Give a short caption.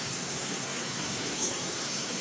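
Rainforest ambience: birds chirping in short high calls scattered throughout, over a steady hiss and a steady high whine.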